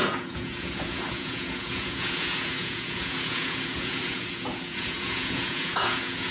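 Leeks, celery and garlic sizzling as they sauté in oil in a hot pot, stirred now and then, with some of the vegetables starting to stick to the bottom. A sudden loud sound at the start, and two light knocks of the spoon on the pot near the end.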